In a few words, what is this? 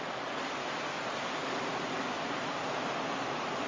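ocean surf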